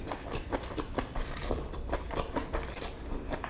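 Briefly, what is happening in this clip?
Close-miked mouth eating chilli garlic hakka noodles: slurping the strands in, with wet clicky chewing and lip smacks.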